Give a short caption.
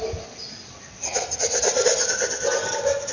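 Pencil scratching on paper in quick, repeated shading strokes.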